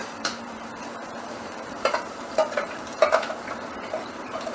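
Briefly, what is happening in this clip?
Stainless steel pots, pans and kitchen utensils clanking and clinking as they are moved and set down.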